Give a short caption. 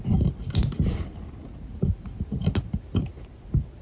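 Small handling sounds on a diecast toy car body.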